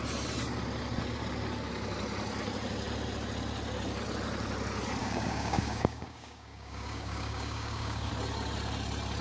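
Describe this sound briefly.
Diesel engine of a loaded logging truck running at low speed, a steady low drone.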